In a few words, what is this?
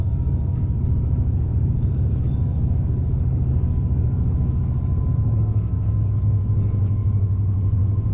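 locomotive engine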